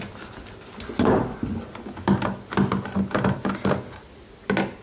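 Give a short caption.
Screwdriver working the screws out of the underside of a Dali Katch G2 speaker: irregular small clicks and knocks as the tool and hands touch the casing, with light handling noise between them.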